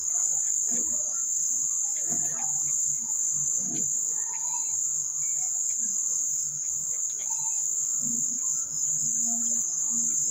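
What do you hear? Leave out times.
A steady, high-pitched chorus of crickets, with faint scattered rustles and knocks beneath it.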